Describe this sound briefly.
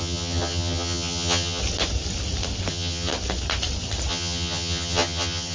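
Bacon sizzling in a small titanium fry pan set on a wood fire, with the fire crackling in irregular sharp pops.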